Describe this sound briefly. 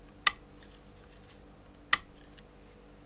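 Small metal clicks and taps as a pick pries the selective snap ring out of a Ford AOD transmission's forward clutch drum.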